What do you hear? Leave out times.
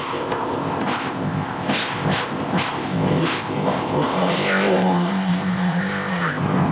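Rally car engine revving hard, its pitch climbing and dropping back again and again through gear changes.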